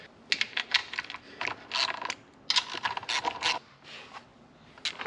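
Bursts of rapid clicking and scraping clatter from hands handling a small mower engine and its parts, in three clusters with a lull before a last burst near the end.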